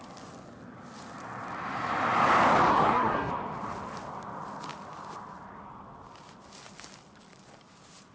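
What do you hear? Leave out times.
A vehicle passing at speed on the highway.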